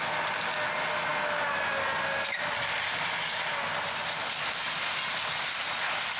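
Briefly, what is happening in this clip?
Komatsu PC200LC hydraulic excavator demolishing a wood-frame house: the diesel engine runs under load while timber cracks and splinters as the bucket crushes and pulls debris.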